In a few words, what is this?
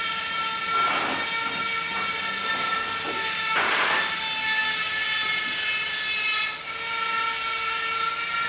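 rag wiping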